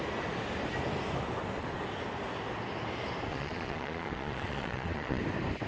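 Steady rushing wind noise on the microphone over a low rumble of street traffic.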